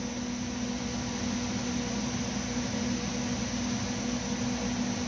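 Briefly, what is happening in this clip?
Twin-turbo ProMod engine on a dyno, rumbling low just after a pull.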